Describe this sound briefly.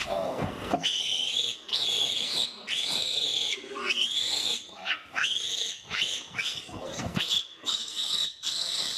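Pigs squealing over and over, high-pitched and wavering.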